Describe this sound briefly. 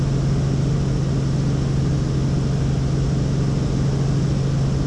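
Helicopter in flight: steady rotor and engine noise with a strong low drone, holding an even level throughout.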